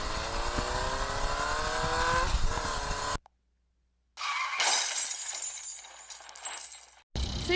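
A vehicle engine revving up, rising steadily in pitch for about three and a half seconds. After a second of silence comes a sudden crash that fades away.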